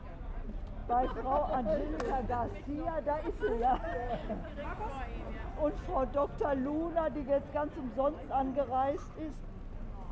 outside the VHS, Platz der Deutschen Einheit, Hamm, Germany - alarm raising events...
"Gewalt gegen Frauen" lokal und in anderen Ländern war das alamierende Thema des Abends. Ein Feueralarm ging los und schnitt die bereits pandemie-gerecht gekürzte Veranstaltung weiter ab; aber zum Glück war das Mikrofon dabei, um zumindest ein spontanes Live-Interview mit der noch nicht zu Wort-gekommenen Rednerin draussen vor dem Gebäude aufzuzeichnen, während gleichzeitig die Feuerwehr einmarschierte...
Nordrhein-Westfalen, Deutschland, 15 September 2020, 20:36